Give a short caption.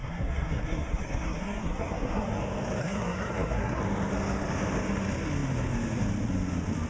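Outboard motor of a small race boat running at full speed on a pass-by.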